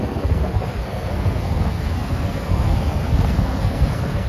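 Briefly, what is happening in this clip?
Surf washing up on a sandy beach, with strong wind buffeting the microphone as a steady, flickering low rumble over the wash of the waves.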